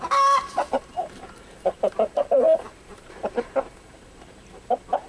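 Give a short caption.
Domestic chickens, a hen and a rooster, clucking and squawking while being fended off with a rake.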